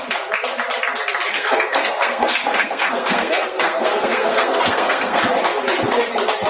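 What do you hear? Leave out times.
Audience clapping, dense and irregular, mixed with crowd chatter.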